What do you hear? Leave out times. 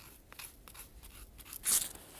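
A knife blade scraping along a thin stick in a run of light scratches.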